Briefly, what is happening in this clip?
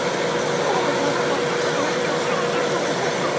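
Electric nail drill (e-file) running with a steady hum as its bit files down a big toenail.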